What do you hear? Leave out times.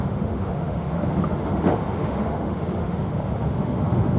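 Wind rumbling on the microphone over a steady low background rumble.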